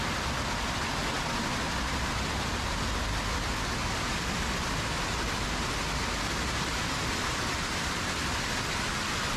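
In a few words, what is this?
fountain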